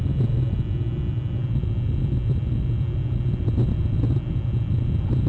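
Steady low rumble with a few faint clicks near the end.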